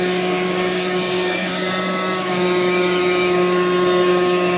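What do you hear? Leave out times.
CNC oscillating tangential knife cutter running as its vibrating blade cuts through thick foam sheet: a steady, loud machine hum with a strong low tone and a ladder of higher overtones, holding nearly even throughout.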